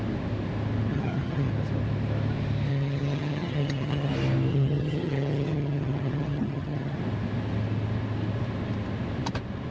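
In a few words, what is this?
car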